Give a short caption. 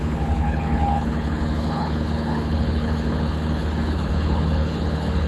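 Magni RTH5-23 rotating telehandler's diesel engine running.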